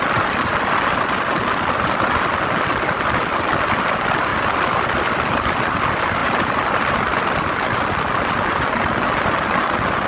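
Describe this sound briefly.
Steady wind rush and the drone of a single-cylinder 150cc Yamaha motorcycle engine cruising at highway speed, about 100 km/h and near 7,000 rpm.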